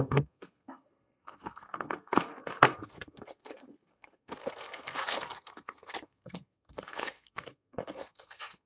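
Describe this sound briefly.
A Panini Prizm baseball card box being opened by hand: packaging crinkling and tearing, cardboard flaps handled, and foil packs rustling as they are pulled out, in quick irregular bursts.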